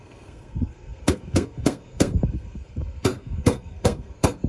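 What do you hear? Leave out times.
Hammer tapping a quick-release bumper fastener against the bumper's plastic edge, denting it to mark where the hole is to be drilled. About a dozen sharp taps.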